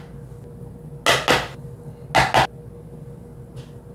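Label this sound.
kitchen knock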